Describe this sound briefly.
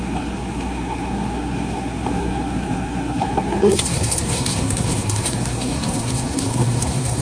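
An illy capsule coffee machine's pump humming steadily as coffee streams into a mug.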